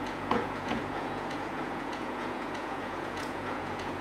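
Steady low room noise with a faint, regular ticking, about two ticks a second, and a soft knock about half a second in.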